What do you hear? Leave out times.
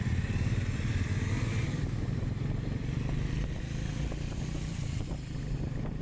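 Motorcycle engine running loudly and steadily.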